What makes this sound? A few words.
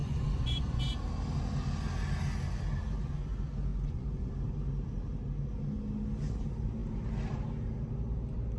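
car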